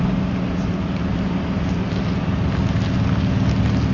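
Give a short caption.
Ford Mustang V8 running at low revs.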